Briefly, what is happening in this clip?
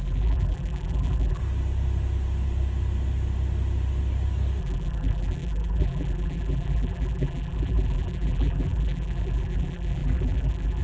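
Cat 6020B hydraulic mining shovel's diesel power unit running with a steady, deep rumble as the machine travels on its tracks.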